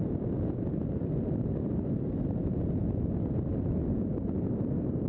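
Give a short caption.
Wind buffeting an action camera's microphone in paraglider flight through strong, turbulent wind: a loud, steady low rumble of rushing air.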